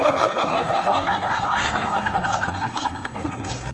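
A woman laughing, a long run of repeated laughter that cuts off just before the end.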